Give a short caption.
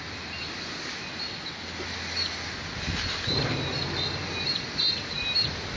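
Outdoor wind buffeting the microphone.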